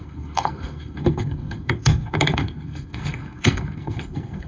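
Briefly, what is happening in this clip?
Light, irregular clicks and scrapes of plastic parts being handled as a yellow TT gear motor is worked into its plastic bracket and its shaft lined up.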